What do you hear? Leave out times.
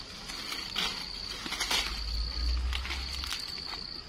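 Leaves rustling and small stems snapping in short irregular bursts as leafy branches are picked by hand from a hedge, over a steady high insect drone.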